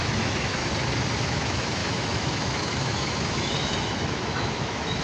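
Steady road traffic noise of a busy city highway, vehicles running past with no single one standing out; it cuts off abruptly near the end.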